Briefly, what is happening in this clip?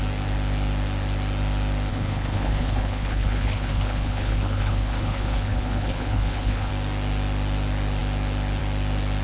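Steady electrical hum with a constant hiss under it: mains hum and recording noise, with no other sound.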